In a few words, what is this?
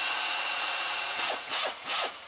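drill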